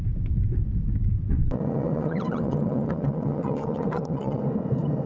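Car driving slowly, heard from inside: a low rumble of engine and road, which changes abruptly about one and a half seconds in to a louder hissing road noise full of small crackles.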